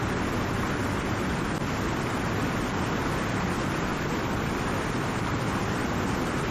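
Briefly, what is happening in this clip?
Waterfall: a steady, deep rush of falling water.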